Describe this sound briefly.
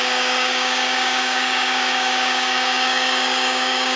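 1970s Panasonic MX-280 blender running with an empty jar, stepped up through its push-button speeds.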